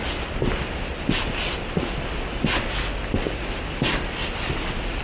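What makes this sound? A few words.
footsteps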